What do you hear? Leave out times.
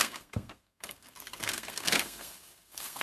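Cat litter pellets poured from a bag into a plastic litter tray, clattering in long runs along with the rustle of the bag.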